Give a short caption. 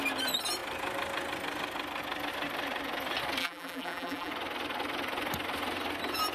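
Tractor diesel engine running steadily under load while the front loader bucket pushes and spreads sand along a dirt track.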